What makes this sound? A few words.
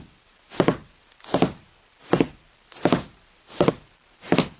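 thumping beat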